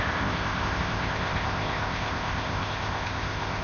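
Semi-truck diesel engine idling: a steady low rumble.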